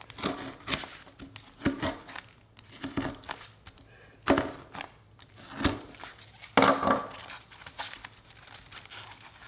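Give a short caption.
Box cutter blade slashing again and again across a work glove's leather palm.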